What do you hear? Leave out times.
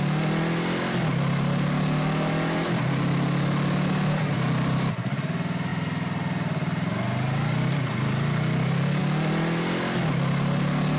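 2019 Yamaha R3's parallel-twin engine through an Akrapovič slip-on exhaust, accelerating from a standstill: the revs climb, drop at each upshift and climb again through several gears.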